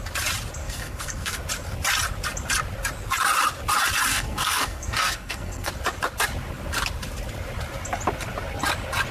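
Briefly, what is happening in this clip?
Hand trowel scraping and smoothing wet concrete into a trench, in many short, irregular strokes that come in clusters with quieter pauses between them.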